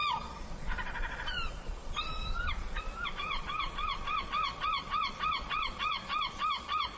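Bird calls: short pitched calls that each rise and fall, a few separate ones at first, then a steady run of about three calls a second from about three seconds in.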